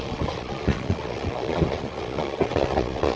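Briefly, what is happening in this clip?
Indian Railways passenger coach running at speed, heard from its open window: a steady rumble with the wheels clattering irregularly over the rail joints.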